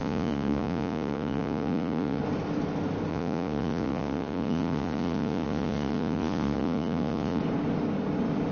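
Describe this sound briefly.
Diesel engine of a Mitsubishi Fuso Aero Midi KK-MK27HM mid-size bus running steadily as the bus drives, heard from inside the cabin. The engine pitch shifts a little along the way, and there are a few short clicks and rattles.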